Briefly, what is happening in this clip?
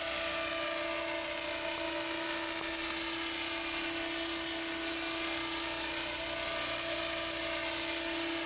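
Thunder Tiger Innovator MD 530 radio-controlled electric helicopter spooling up.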